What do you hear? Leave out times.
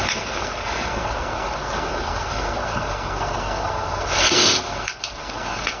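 Old, brittle newspaper being handled on a floor.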